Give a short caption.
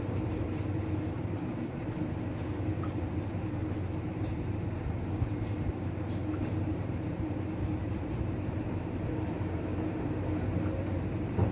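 Rain falling steadily, an even rushing noise with a low steady hum beneath it. A few sharp knocks cut through.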